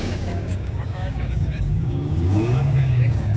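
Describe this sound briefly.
A car engine running in the background with a low rumble, revved up and back down a couple of times.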